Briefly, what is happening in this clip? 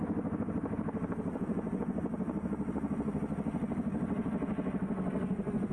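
US Army CH-47 Chinook tandem-rotor helicopter flying in on approach, its rotor blades beating rapidly over the engines, growing steadily louder as it nears.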